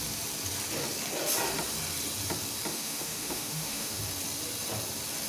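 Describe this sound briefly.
Beef satay skewers sizzling steadily on a hot ridged grill pan.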